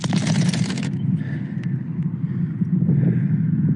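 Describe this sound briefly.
Wind rumbling over a handheld phone's microphone while riding a bicycle on a road.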